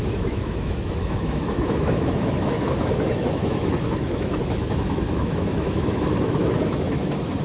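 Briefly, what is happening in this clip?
Mixed freight cars of a CSX manifest train rolling past at close range: a steady rumble of steel wheels on the rails, with clicking as the wheels cross the rail joints.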